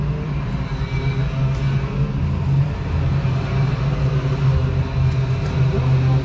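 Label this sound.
engine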